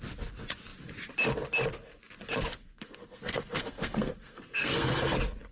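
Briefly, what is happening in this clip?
Cordless drill boring 1 3/8-inch holes through a wooden ceiling joist, running in repeated start-stop bursts.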